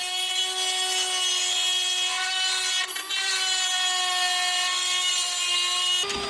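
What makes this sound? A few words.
cordless drill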